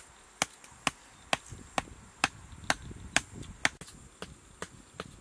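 Food being chopped by hand in a steady rhythm: sharp, short knocks about two a second.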